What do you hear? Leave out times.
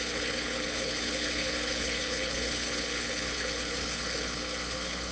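illy Y3.2 iperEspresso capsule machine running as it extracts a large cup.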